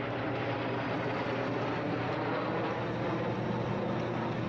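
Steady, loud jet engine noise from a formation of Aero L-39 Albatros jets and a MiG-17 flying overhead.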